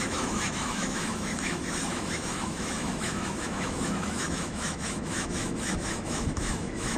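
A cloth rubbing back and forth on fabric car-seat upholstery, scrubbing a stain out. It is a faint, rhythmic run of quick scrubbing strokes, several a second.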